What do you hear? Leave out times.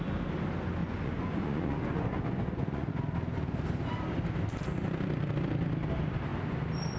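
Street traffic.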